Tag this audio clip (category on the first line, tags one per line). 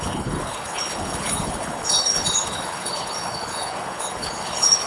Soundscapes > Other
chimes
clang
jangling
metal
noisy
wind
wind-chimes
windchimes
windy